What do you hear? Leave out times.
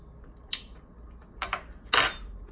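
Sounds of eating at a table: chewing and a few sharp clinks of a metal spoon against dishes.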